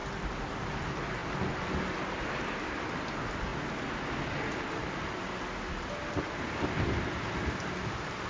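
Heavy rain pouring steadily, with a low rumble of thunder about six and a half seconds in.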